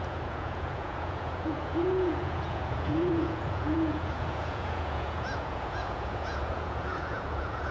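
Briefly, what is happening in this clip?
Great horned owl hooting.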